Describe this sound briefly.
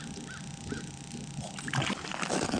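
A bluegill just hauled out of the ice-fishing hole, flopping and slapping on the snow-covered ice.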